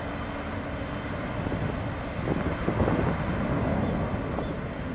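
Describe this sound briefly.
Distant jet airliner engines giving a steady rush across the airfield.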